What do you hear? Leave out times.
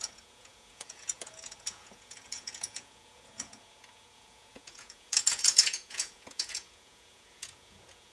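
K'nex ball machine running: plastic balls clattering along and dropping through the plastic tracks in irregular bursts of rapid clicks and rattles, with quieter gaps between.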